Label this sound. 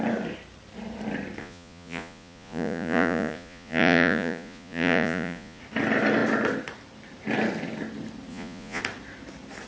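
dog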